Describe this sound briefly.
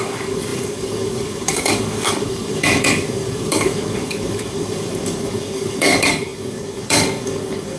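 Steel ladle stirring and scraping through freshly strained cooked rice in a stainless-steel bowl, with irregular sharp clinks of metal on metal.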